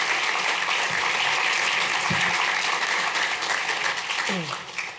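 Audience applauding, which starts straight away and dies down near the end.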